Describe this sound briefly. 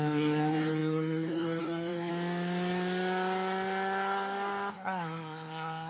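Opel Astra rally car's engine at full throttle, its note climbing steadily.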